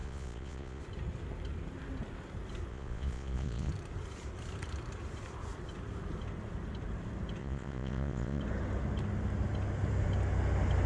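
Bicycle ride noise with wind rumble on a chest-mounted camera microphone; over the last few seconds a motor vehicle's engine hum grows steadily louder.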